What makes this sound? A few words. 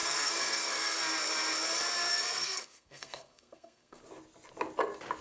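cordless drill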